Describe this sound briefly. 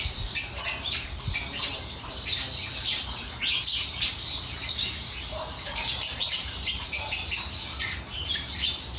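Small birds chirping, many short high chirps in scattered clusters, with a few lower calls mixed in.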